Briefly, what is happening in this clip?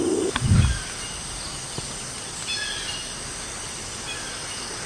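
Evening outdoor ambience in woods by a lake: a steady high insect drone with a few faint bird chirps.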